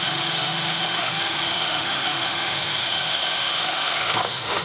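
INGCO CIDLI20025 20 V cordless drill driving a 35 mm Forstner bit through two-inch timber on speed setting 2, its motor whining steadily under load without stalling. The motor stops a little before the end.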